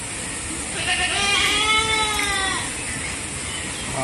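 An animal calling twice: one long call that rises and then falls in pitch, starting about a second in, and a short falling call near the end.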